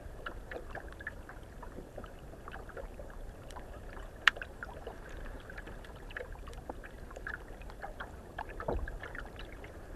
Galatas, Crete, underwater
hydrophone in the bay
Galatas, Greece, 2 May 2019